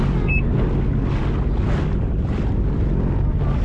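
Sea-Doo Fish Pro jet ski running steadily under way, its engine a constant low hum, with wind on the microphone and a rush of water that swells about twice a second.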